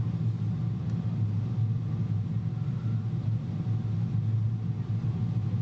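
Steady cabin rumble inside a Boeing 777-200ER airliner on approach: engine and airflow noise heard from a window seat beside the wing.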